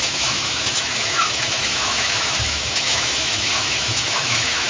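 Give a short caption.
Chopped vegetables sizzling in hot oil in a metal kadhai as they are stir-fried with a spatula: a steady frying hiss with frequent clicks and scrapes of the spatula against the pan.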